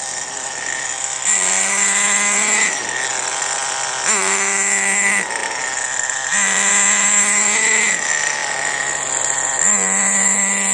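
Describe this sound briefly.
A radio-controlled car's motor revving in repeated bursts as the car drives.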